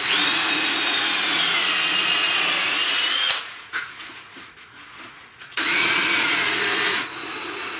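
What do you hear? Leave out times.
Cordless drill-driver driving wood screws into softwood.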